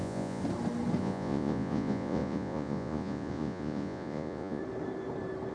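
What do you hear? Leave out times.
Electric multiple-unit passenger train running past.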